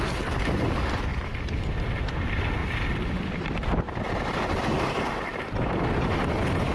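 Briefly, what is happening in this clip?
Wind rushing over an action camera's microphone during a fast ski descent, with skis hissing and scraping over the groomed snow.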